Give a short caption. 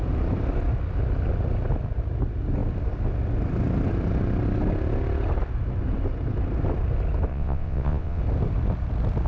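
Wind buffeting an action-camera microphone on a moving Peugeot Metropolis three-wheel scooter, with its single-cylinder engine note underneath.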